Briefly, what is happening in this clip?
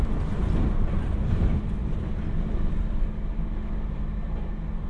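Running noise inside a JR Hokkaido 721 series electric train under way: a steady low rumble of wheels on rail with a constant hum underneath.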